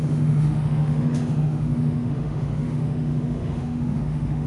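Steady low hum and rumble of a grocery store's background machinery, two constant low tones over a low drone.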